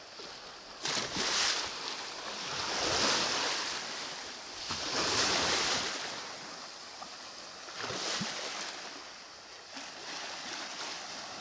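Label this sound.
sea waves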